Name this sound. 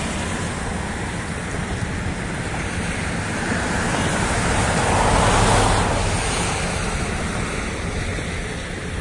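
wind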